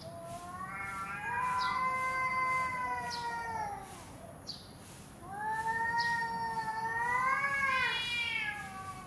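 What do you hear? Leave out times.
Domestic cats in a standoff yowling: a series of long, drawn-out wavering howls, about five in a row, rising and falling in pitch, the warning caterwaul of two cats facing off.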